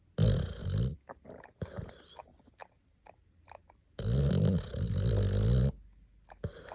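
Boxer dog snoring in its sleep: two loud snores about three and a half seconds apart, the second lasting nearly two seconds, with softer breaths and faint clicks between.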